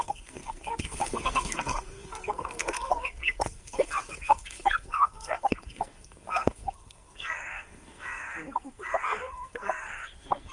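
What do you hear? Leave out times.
A flock of hens clucking and squawking while they crowd and peck at scattered feed, with many short sharp pecking clicks.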